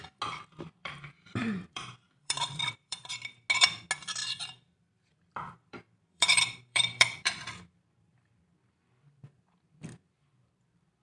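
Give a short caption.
Metal spoon clinking and scraping against a ceramic plate in short bursts, with quiet gaps between them.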